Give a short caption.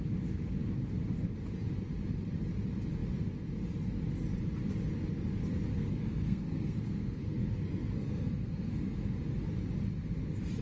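Steady low rumble of cabin noise inside an Airbus A320-214 in flight: its CFM56-5B engines and airflow over the fuselage, heard from a window seat near the back of the cabin.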